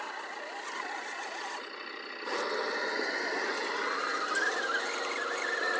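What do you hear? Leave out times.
Electric motor and geared drivetrain of a scale RC Land Rover Defender 90 crawler whining as it drives through a deep muddy puddle.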